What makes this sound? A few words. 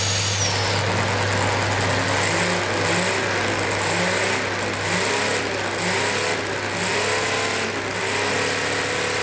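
model engine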